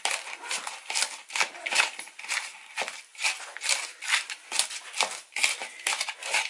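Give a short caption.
A metal spoon mashing and scraping soaked rice-cake crumbs in a bowl.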